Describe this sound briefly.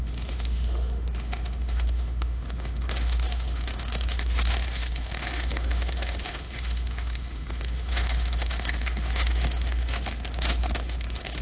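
Plastic packet of apple slices crinkling as it is handled and squeezed in the hand, in repeated bursts, with a steady low hum underneath.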